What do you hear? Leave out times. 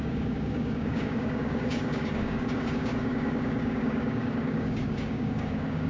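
Mercedes-Benz Citaro O530G articulated bus's diesel engine running as the bus drives. The engine note shifts several times, with scattered light clicks and rattles.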